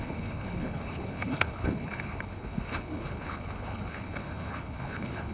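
A horse's hoofbeats at the canter on dirt arena footing. A single sharp click about one and a half seconds in is the loudest sound.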